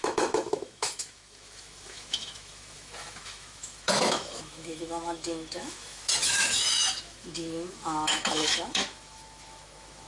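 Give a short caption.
Metal spoon scraping and clinking against a nonstick pot as cooked rice and fried potatoes and eggs are spooned in over the meat. The clatter comes in clusters.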